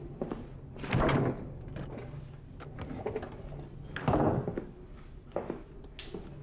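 Refrigerator door pulled open, then shut about three seconds later, each a short rushing sound, with a few light clicks and knocks in between.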